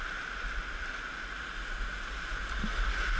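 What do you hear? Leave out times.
Floodwater rushing and churning through river rapids around a kayak, with occasional paddle splashes. It is picked up by a GoPro action camera worn by the paddler, so a heavy low rumble runs under it.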